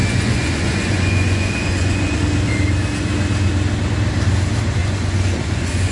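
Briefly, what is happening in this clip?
Union Pacific freight train passing close by: the diesel locomotives run past with a heavy, steady rumble.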